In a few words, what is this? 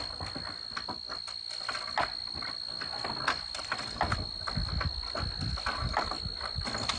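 construction work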